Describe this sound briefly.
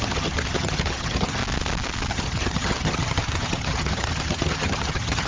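Loud, steady static noise with a fine crackle, at near full volume and with no voice audible through it: the recording's sound track is corrupted, a fault in the screencast's audio capture.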